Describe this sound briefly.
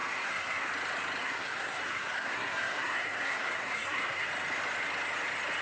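Truck-mounted borewell drilling rig running steadily and loudly under load while drilling. Its engine and air compressor drive the drill, and muddy water and rock cuttings are blown up out of the borehole.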